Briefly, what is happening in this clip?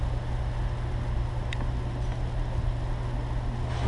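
Steady low outdoor rumble on the camera's microphone.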